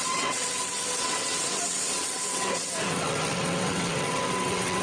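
Compressed-air blow gun hissing in three blasts as it blows chips and coolant off the work fixture of a CNC machining center. The hiss stops about three seconds in, leaving a steady factory machine hum with a few fixed tones.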